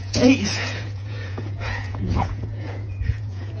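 A man's short voice sound with falling pitch about half a second in, and a fainter one a little after the middle, over a steady low hum.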